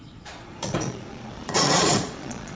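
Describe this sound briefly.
Clamps being handled and fitted onto a glued-up walnut workpiece: a few light knocks.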